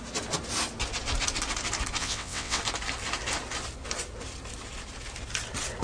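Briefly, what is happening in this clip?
Paintbrush bristles brushing paint onto a wall: a quick, irregular run of faint short strokes as the brush is dabbed and dragged along an edge while cutting in.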